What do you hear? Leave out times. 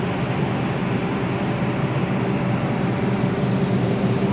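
Large diesel generator engines of a power plant running steadily, a continuous drone with a low hum, heard from the control room through its window.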